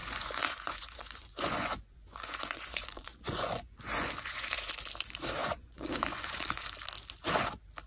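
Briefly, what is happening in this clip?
Pink fizz slime densely packed with instant snow, crunching and crackling as a fist presses and kneads it. The sound comes in repeated squeezes with short pauses between them.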